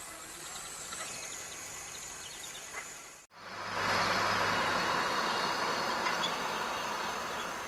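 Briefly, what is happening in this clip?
Outdoor background noise.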